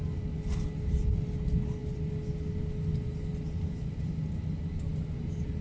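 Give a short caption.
Airliner cabin noise on final approach.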